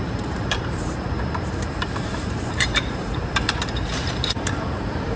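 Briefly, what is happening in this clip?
Scattered light metal clicks and taps from a 3/8 socket extension, lengthened with conduit, being turned inside a ground hydrant's valve pit. A steady low rumble underlies them.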